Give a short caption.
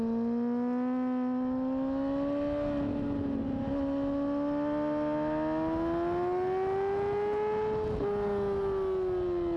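Yamaha R1's inline-four engine at racing speed, heard from a tail-mounted camera.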